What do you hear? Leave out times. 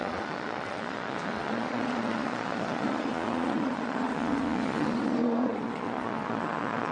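Road traffic on a busy street, a steady wash of tyre and engine noise.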